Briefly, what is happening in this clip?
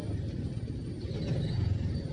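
Steady low rumble of a moving road vehicle, heard from on board as it drives along.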